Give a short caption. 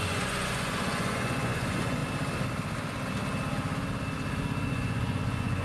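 New Holland LX885 skid steer's three-cylinder diesel engine running as the machine drives and works its bucket.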